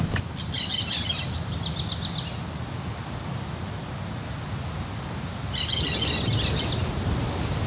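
Wild birds chirping and calling in the morning. One bout of calls starts about half a second in and includes a quick run of repeated notes; a second bout comes near the end. A low, steady background rumble runs underneath.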